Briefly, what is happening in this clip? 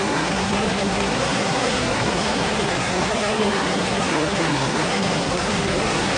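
Jet engines of an EA-6B Prowler running close by on an aircraft carrier's flight deck: a loud, steady rush that does not let up.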